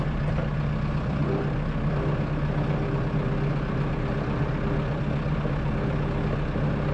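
Kubota M6060 tractor's four-cylinder diesel engine running steadily at a constant speed. A faint, higher steady whine joins about one and a half seconds in and drops away near the end.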